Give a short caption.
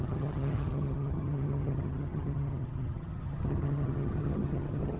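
Motor vehicle engine running steadily under a haze of wind and road noise while driving along.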